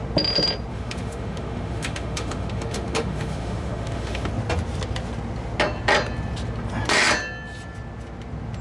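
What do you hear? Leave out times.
Ryobi cordless impact wrench running in short bursts of rapid hammering.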